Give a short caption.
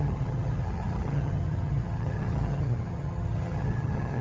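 Hud-Son Oscar 52 portable bandsaw mill sawing a large sugar maple log: its engine runs steadily under load while the band blade cuts through the hardwood.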